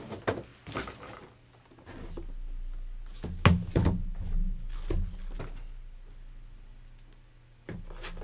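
Handling noises as the next box of card packs is fetched and handled: scattered light knocks and clicks, a sharp knock about three seconds in followed by a few more, and another click near the end, over a low steady hum.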